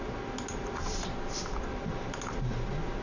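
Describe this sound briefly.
A few faint, scattered computer keyboard keystrokes and mouse clicks, as the edited file is saved and the browser page refreshed.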